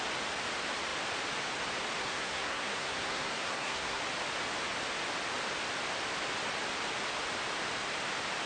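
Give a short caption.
Loud, steady hiss of static from an analog FPV video receiver that has lost the drone's video signal, cutting in suddenly.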